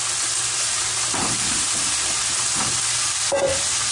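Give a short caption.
Chicken feet sizzling as they go into a frying pan of hot oil and sautéed spices and are stirred, with a steady hiss. A few short knocks break through.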